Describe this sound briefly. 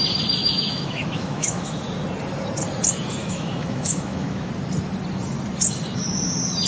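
Looped birdsong track.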